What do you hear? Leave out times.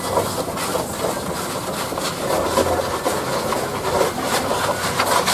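A roll of stiff fusuma paper being unrolled and spread across a plywood table.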